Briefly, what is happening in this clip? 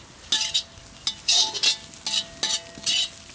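Metal spatula scraping and stirring dried shrimp as it is dry-roasted with no oil in a black kadai.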